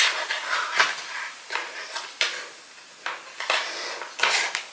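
Foil MRE retort pouch handled and crinkled in the hands: irregular rustling with a few sharp crackles.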